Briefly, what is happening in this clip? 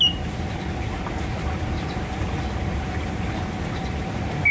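Orange-headed thrush calling in short spells.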